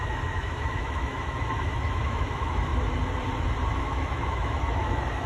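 JFK AirTrain car, a Bombardier people mover driven by linear induction motors, running along its guideway: a steady low rumble with a high, even whine from the drive above it.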